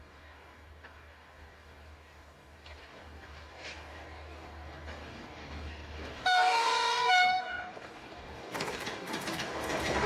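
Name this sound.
train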